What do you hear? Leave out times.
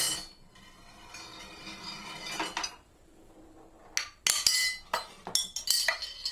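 A homemade chain-reaction machine running, with balls and marbles rolling through cardboard tubes and along metal rails.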